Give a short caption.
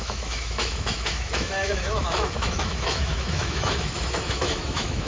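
Passenger train running at speed, its carriage wheels clattering over the rail joints in a quick, steady stream of clicks over a continuous low rumble, heard from an open carriage window.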